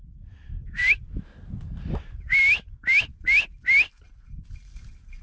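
Whistled recall to a hunting dog: four very quick pips, then five short, sharp whistle blasts, each bending upward in pitch.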